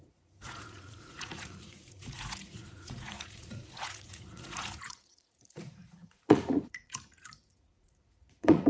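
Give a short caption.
Kitchen food-prep sounds in several short takes: liquid sauces poured and dripping into a bowl of raw shredded pork, wet mixing, and a few sharp knocks of a spoon against a bowl, with quiet gaps between.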